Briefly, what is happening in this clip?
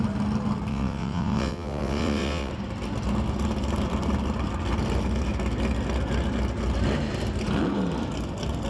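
Classic Mopar drag cars' engines idling with a steady low rumble, swelling slightly now and then as a car is blipped or rolls past.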